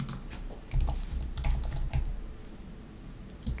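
Typing on a computer keyboard: a quick, uneven run of faint key clicks.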